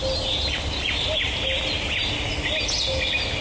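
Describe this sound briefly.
Several songbirds singing together in a busy chorus of chirps, trills and whistled phrases that overlap throughout, over a steady low rumble.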